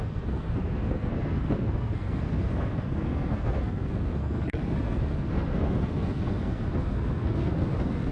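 Wind buffeting the microphone as a steady low rumble, with a sudden dropout for an instant about four seconds in.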